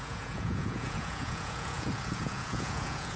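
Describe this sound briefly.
Truck engine running steadily as the vehicle is driven a short way, with wind and road noise over the sound.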